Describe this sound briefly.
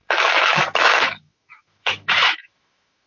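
A few short bursts of rattling and rustling, like small toy pieces being handled and shuffled in a box, cut off abruptly between bursts by video-call audio.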